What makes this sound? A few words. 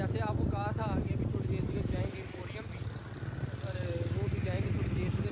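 motorcycle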